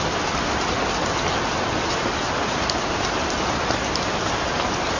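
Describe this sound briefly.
Steady recorded rain falling, an even hiss with many small scattered drop ticks, used as the audible cover track of a subliminal recording.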